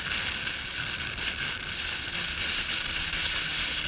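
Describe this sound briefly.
Motorcycle ridden at road speed, heard through heavy wind rush on a rider-mounted camera. Under the wind.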